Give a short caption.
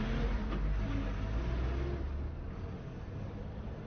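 Ford Ranger pickup truck driving on a dirt track, its engine running with some revving over tyre noise.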